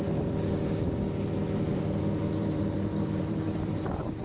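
Speedboat's outboard motor running at a steady cruising speed, a constant engine drone whose pitch holds steady, over the rush of water and air.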